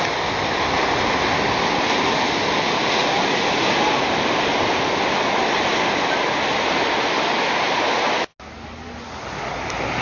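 Ocean surf breaking on a sandy beach: a steady, full wash of noise. About eight seconds in it cuts out for an instant, then comes back quieter and swells up again.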